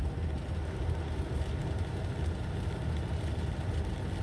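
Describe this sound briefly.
Steady low engine and road rumble heard from inside a slowly moving vehicle.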